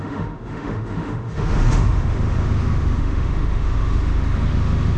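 Fendt Xylon tractor's diesel engine cranking on a 12-volt jump-starter boosting one battery of its 24-volt system. It catches about one and a half seconds in and settles into a steady idle. The batteries are suspected to be weak.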